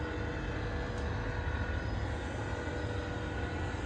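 HP Smart Tank 515 all-in-one printer's scanner motor running steadily, a whine of several steady tones over a low hum that starts suddenly and stops near the end. It is scanning the print-head alignment page, the last step of the alignment.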